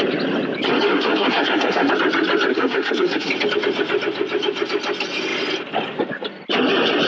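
A jeep's engine cranked on the starter in several tries, one of them about five seconds long, with the rapid churning pulse of the starter turning the engine over. It never catches: the engine will not start.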